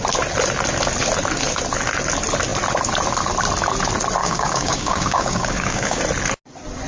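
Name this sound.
water splashing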